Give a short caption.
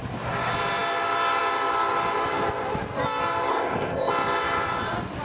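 Diesel locomotive's air horn blowing for a road crossing.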